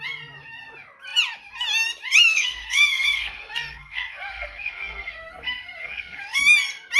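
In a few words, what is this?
puppies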